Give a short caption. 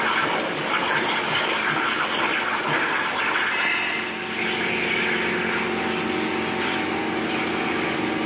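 CNC plasma cutter's torch cutting steel plate: a steady, loud hiss of the plasma arc.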